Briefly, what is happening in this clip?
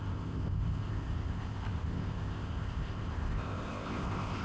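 A van driving along a paved road.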